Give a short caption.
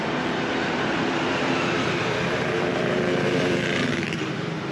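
Street traffic: motor vehicles running close by.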